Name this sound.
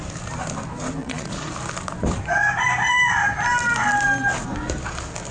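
rooster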